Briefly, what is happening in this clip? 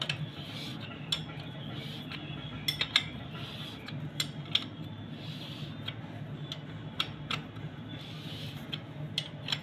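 Many irregular, sharp metallic clinks of tools and metal parts being handled during engine reassembly, over a steady low hum.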